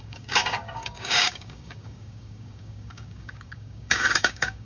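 Metal hand tools clinking and clattering as they are handled and set down: a few brief clatters in the first second and a half, then a quick cluster of clinks about four seconds in.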